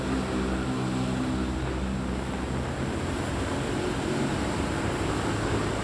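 Engine of a moving vehicle running at steady speed, a low, even drone with road and wind noise. The tone thins out about four and a half seconds in.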